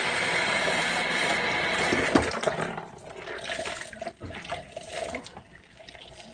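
Sink tap running for about three seconds, then shut off, followed by quieter knocks and rubbing.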